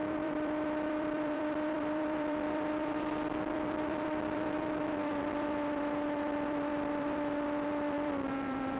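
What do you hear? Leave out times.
Small electric RC plane motor and propeller running with a steady whine.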